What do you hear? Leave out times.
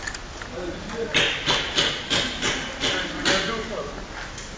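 Airsoft pistol shots.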